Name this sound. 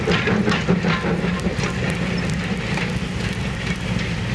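mechanical rumble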